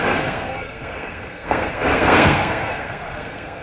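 Wrestlers' bodies landing on the ring canvas during arm drags and a head scissors, with crowd chatter; a louder burst of noise about two seconds in.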